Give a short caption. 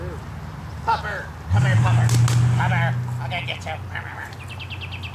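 Cars passing on a nearby road.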